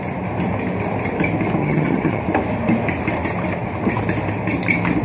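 Spoon stirring beaten egg in a glass bowl, with faint light ticks of the spoon against the glass and a louder knock near the end, over a steady low hum.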